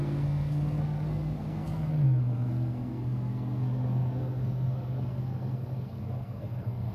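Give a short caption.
2006 Mercury Grand Marquis V8 running in the engine bay with a steady low rumble.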